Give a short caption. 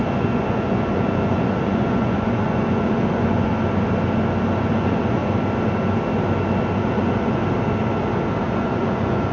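A steady background hum: constant noise with a few thin high tones held unchanged throughout.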